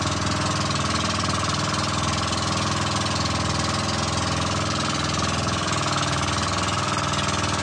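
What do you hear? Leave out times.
The engine of a motorized outrigger boat running steadily at a constant speed under way.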